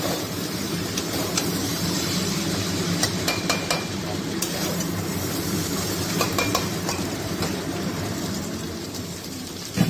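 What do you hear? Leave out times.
Chicken chow mein noodles sizzling in a metal wok as they are stir-fried with a metal spatula.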